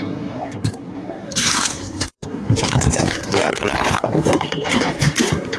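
Rustling and crackling handling noise from a handheld phone moving against the panel, thickest in the second half, over a steady electrical hum, with a brief dropout about two and a half seconds in.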